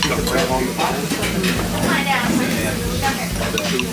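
Cutlery handling at a dinner plate: a spoon and fork scraping and clicking against a ceramic plate and a small stainless-steel sauce ramekin, with a few sharp clinks over a steady low hum.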